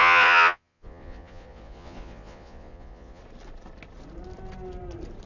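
A loud animal call about a second long at the start. Then faint background with scattered clicks, and a soft, wavering animal call about four seconds in.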